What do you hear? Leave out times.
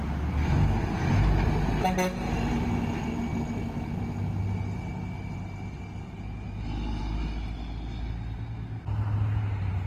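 Semi-trucks and cars passing on a highway, diesel engines running with tyre noise.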